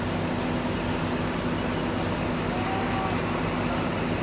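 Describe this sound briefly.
Large diesel truck engine idling steadily.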